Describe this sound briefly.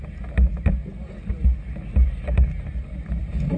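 Small waves slapping against the hull of a moored floating clubhouse in choppy water.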